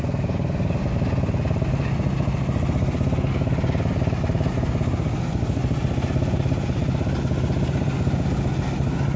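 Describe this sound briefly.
Fahr M44 combine harvester running steadily while it harvests grain.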